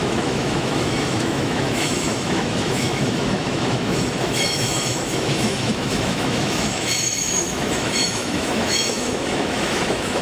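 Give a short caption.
Steam-hauled train running by, its wheels clattering and squealing on the rails.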